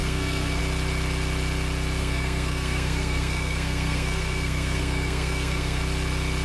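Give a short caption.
ETQ portable diesel generator's single-cylinder engine running steadily, noisy, with a thin steady whine over its low drone. Its crankcase has just been filled right to the top with oil, which the owner finds makes it sound less mechanical.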